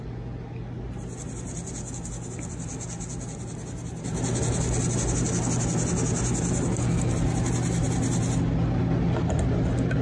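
Flour being shaken through a fine mesh sieve: a soft scratchy hiss over a low steady hum, with a few light clicks near the end.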